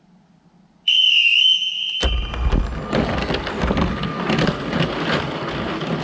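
A shrill whistle blown once for about a second and a half, with a slight warble: a departure whistle. Then a motorised Lego train pulls away, its motor and plastic wheels rattling over the track for about four seconds before fading out.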